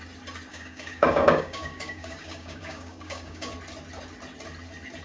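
Wire whisk beating a thin liquid marinade in a ceramic bowl: quick, repeated clinking and scraping of the wires against the bowl, with one louder clink about a second in.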